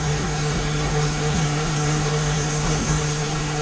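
Steady electrical hum with a faint hiss behind it, picked up by the recording setup.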